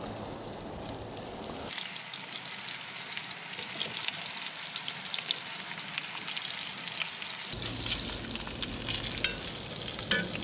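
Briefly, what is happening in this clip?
Flour-dredged beef shanks sizzling and crackling as they brown in hot oil in a cast-iron Dutch oven.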